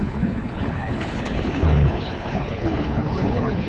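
Steady rumble of a moving passenger train heard from an open coach doorway, with people talking nearby and a low thump about two seconds in.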